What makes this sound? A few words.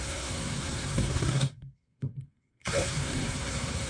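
power drill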